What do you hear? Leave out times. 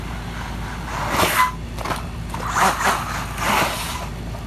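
Radio-controlled truck driven in short throttle bursts on loose dirt: its motor whines briefly and its tyres spin and scrape through sand, about eight bursts over the last two-thirds.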